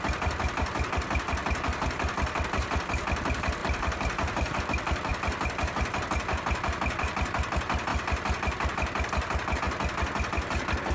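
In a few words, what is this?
small motor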